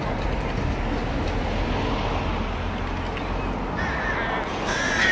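A gull calling near the end: a short faint call, then a louder one whose pitch bends, over steady low outdoor background noise.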